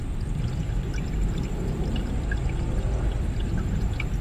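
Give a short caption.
Shallow stream running over rocks, a steady rush of water flecked with many small splashes and plinks.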